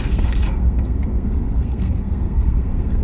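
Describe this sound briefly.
A man chewing a mouthful of crispy chicken sandwich and Whopper.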